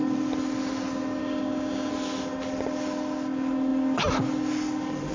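Steady machine hum in a workshop, one unchanging pitch with fainter higher tones. About three and a half seconds in, a short loud sound falls in pitch.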